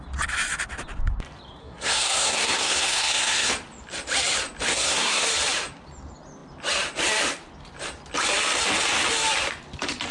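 Stihl HTA 86 battery pole pruner's chain running in about six stop-start bursts, each from a fraction of a second to nearly two seconds long, as it cuts branches from a tree.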